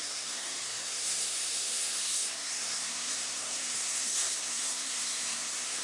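Steady hiss of steam from a Vapor Chief steam/vacuum extractor tool working over a carpet floor mat on steam only, no water injection. Under it, the steady hum of the Shop-Vac wet/dry vacuum pulling through the same nozzle.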